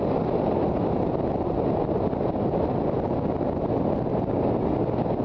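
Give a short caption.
Wind buffeting the microphone of a motorcycle at road speed, with the low drone of a Yamaha TZR250's two-stroke engine underneath, its pitch shifting a few times.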